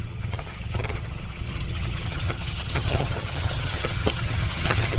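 Adventure motorcycle engine running at low trail speed along a dirt track, slowly getting louder as the bike approaches, with a few sharp clicks from the tyres over the ground.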